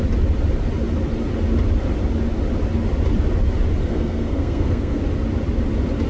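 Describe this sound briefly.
Steady low rumble of a car driving at motorway speed on a rain-soaked road, heard from inside the cabin: tyre and engine noise, with a faint steady hum.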